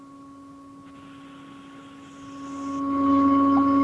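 A steady pitched tone with a few overtones. It is near silent for the first two seconds, then fades in over about a second and holds steady.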